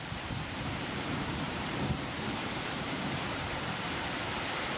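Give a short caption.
Heavy thunderstorm rain pouring down in a dense, steady hiss, with a few brief low gusts of wind on the microphone.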